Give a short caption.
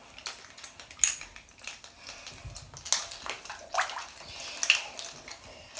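Bathwater lightly sloshing and dripping, with scattered small clicks and taps of plastic Lego pieces being handled.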